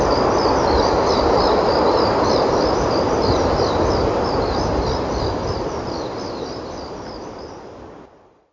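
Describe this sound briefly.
Night-time outdoor ambience.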